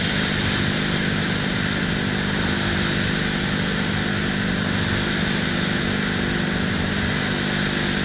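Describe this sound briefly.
Air-resistance rowing machine flywheels whirring steadily as two rowers pull hard, a continuous fan-like drone.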